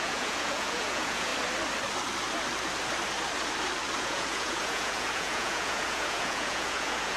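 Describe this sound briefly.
Steady rush of a river running over rocks in small rapids.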